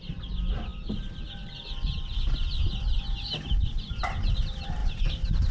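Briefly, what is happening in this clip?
A brooder full of baby chicks peeping without pause, a dense chorus of rapid high cheeps. A few sharp knocks and shuffles come through as the box is stepped into.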